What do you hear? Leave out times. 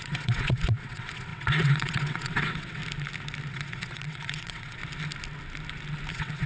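Skis sliding and scraping over snow, heard through a GoPro worn by the skier, with a steady low rumble and a few sharp knocks.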